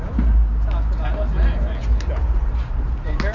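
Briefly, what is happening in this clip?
Indistinct voices of several players talking across the court, over a steady low rumble, with a couple of faint sharp knocks.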